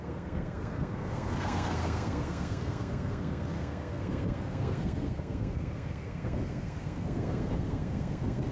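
Strong wind buffeting the microphone, a dense low rumble that gusts up and down, with a stronger hissing gust about one to two seconds in.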